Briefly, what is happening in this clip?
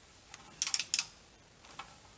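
Click-type torque wrench ratcheting on the rear shock's lower bolt nut while it is torqued toward 30 foot-pounds.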